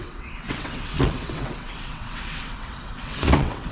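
Cardboard shipping box and its packing being handled: rustling as contents are shifted around inside, with three dull knocks, one right at the start, one about half a second in and one near the end.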